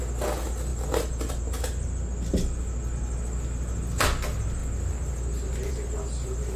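Utility knife slitting the packing tape on a cardboard shipping case and the flap being worked open: scattered scrapes and light clicks, with one sharp click about three and a half seconds in. A steady low hum and a thin high whine run underneath.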